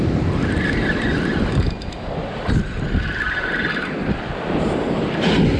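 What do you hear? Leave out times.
Wind buffeting the microphone over breaking surf, loud and rumbling, while a spinning reel is cranked to bring in the line after a bite.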